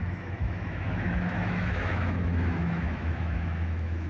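A passing vehicle: its noise swells to a peak about two seconds in, then fades away.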